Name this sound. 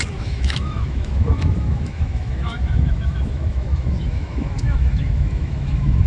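football kicks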